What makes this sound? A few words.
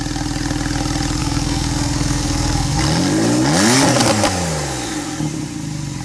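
car engine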